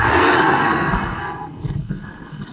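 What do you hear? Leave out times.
A man's hard, breathy exhale with a few quiet murmured words around it.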